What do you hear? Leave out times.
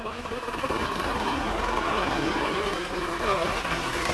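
Two modified C6 Corvette V8s at full throttle side by side, loud.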